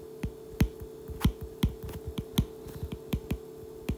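Stylus tip clicking on a tablet's glass screen during handwriting, a few sharp ticks a second at an uneven pace, over a faint steady hum.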